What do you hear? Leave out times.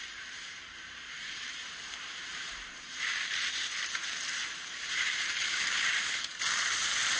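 Continuous hissing scrape of skis sliding and carving over bumpy, rutted snow.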